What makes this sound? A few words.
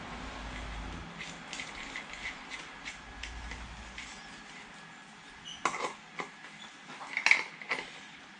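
hand tools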